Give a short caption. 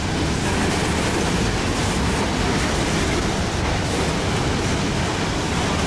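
Autorack freight cars rolling past on the rails, a steady noise of steel wheels on track.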